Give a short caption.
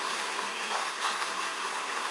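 Countertop blender switched on, its motor running steadily as it crushes ice cubes and frozen strawberries in a yogurt and apricot-juice smoothie.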